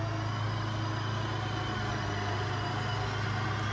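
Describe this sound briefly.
Radio-control model truck driving, its drive motor and gearbox whining higher and lower as the speed changes, over a steady low hum.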